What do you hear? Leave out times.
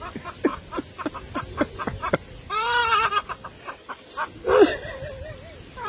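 A large flock of mallard ducks quacking all at once, a dense continuous din.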